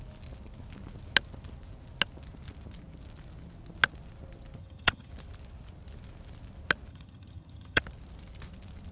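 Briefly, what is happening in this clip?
Small twig campfire crackling.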